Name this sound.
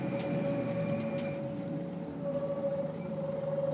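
bus brakes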